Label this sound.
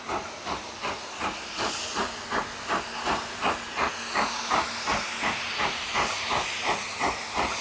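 steam locomotive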